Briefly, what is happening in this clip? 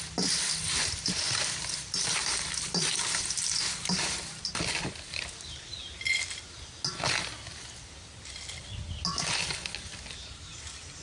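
Crisp fried grasshoppers rattling in a stainless steel bowl as they are tossed and stirred with a plastic spatula that scrapes and clicks against the metal.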